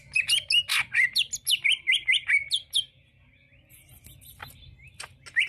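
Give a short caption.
Male greater green leafbird (cucak ijo) singing.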